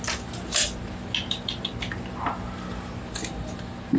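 Spring-loaded desoldering pump being handled, its plunger seal split: one sharp snap about three-quarters of a second in, then a few light clicks and taps.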